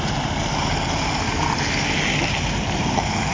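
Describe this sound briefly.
Vehicles driving through shallow floodwater on a road.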